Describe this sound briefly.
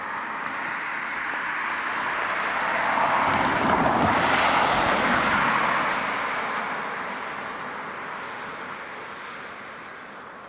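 A road vehicle passing by.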